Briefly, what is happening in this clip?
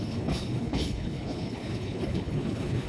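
South Western Railway passenger train running along the platform, a steady rumble of wheels on rails with irregular sharp clicks from the wheels over the track and a faint steady hum.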